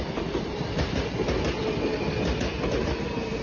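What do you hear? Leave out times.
Hankyu 7000 series electric commuter train running along the platform, growing louder, with rapid clacking of wheels over rail joints and a whine.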